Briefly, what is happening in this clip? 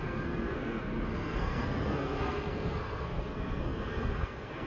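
Open-top double-decker bus's diesel engine running under way, a low drone that strengthens in stretches, heard from the open upper deck with wind and road noise over it.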